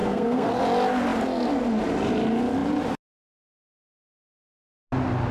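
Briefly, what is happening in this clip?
Car engines revving hard as stunt cars race through a street junction, their pitch rising and falling in sweeps as they pass.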